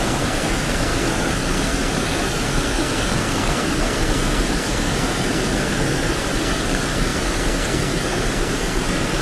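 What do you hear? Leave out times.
Kegon Falls' water pouring down, a steady, even rush of falling water with no breaks.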